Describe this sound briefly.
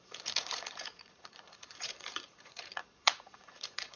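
A zippered fabric pencil case being handled: a zipper pulled open, rustling of the cloth and the pencils inside, and a few sharp clicks and knocks against a plastic light panel.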